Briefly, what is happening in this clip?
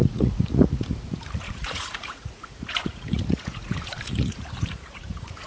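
Hands sloshing and splashing in shallow muddy water and soft mud while groping for eels, in irregular bursts.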